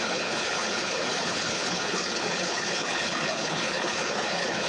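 Coal train's freight cars rolling past: a steady rush and rattle of steel wheels on the rails.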